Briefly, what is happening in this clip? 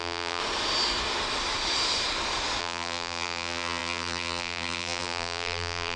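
Boeing 737 jet engines during its landing: a steady jet roar.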